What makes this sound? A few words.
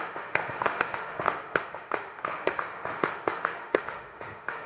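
footsteps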